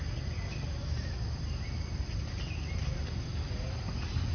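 Insects droning steadily, two even high-pitched tones, over a low rumble, with a few faint short chirps scattered through.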